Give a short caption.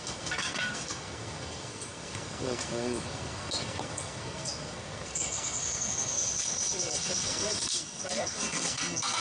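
Metal cooking pots and pans clinking and knocking as they are handled, in scattered strikes.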